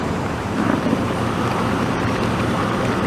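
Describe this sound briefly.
Steady low hum of an idling vehicle engine under outdoor noise.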